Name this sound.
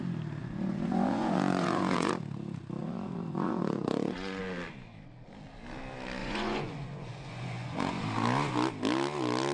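motorcycle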